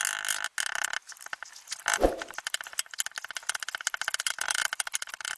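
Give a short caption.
Wooden pestle pounding and grinding charred coconut coir in an iron kadhai, a rapid run of crunching, scraping strokes.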